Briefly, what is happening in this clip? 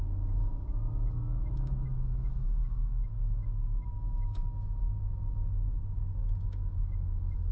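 Inside the cabin of a 2012 Renault Sandero Stepway in slow stop-and-go traffic: a steady low rumble of engine and road, with the engine note rising and falling as the car pulls away and slows.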